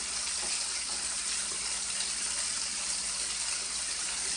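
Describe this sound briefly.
Steady sizzling hiss from boneless beef short ribs, onions and green peppers frying in a skillet on the stove, with a couple of light clicks.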